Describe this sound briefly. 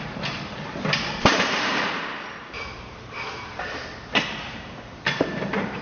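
Loaded strongman yoke being carried: the steel frame and its bumper plates knock and clank with the steps.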